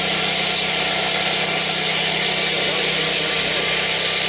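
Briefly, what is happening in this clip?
1977 Wheel Horse C-120 garden tractor's engine running steadily with its snowblower attachment churning snow, a continuous mechanical whir and rattle over a low engine hum.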